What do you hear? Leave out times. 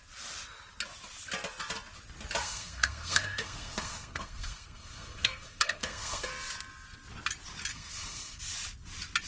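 Metal camp cookware and a portable gas stove being handled and fitted together.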